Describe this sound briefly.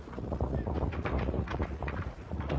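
Indistinct voices in the background over a continuous outdoor rumble.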